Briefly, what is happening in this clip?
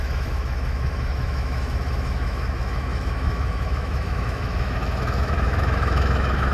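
A heritage diesel train passes close by with its diesel engines running.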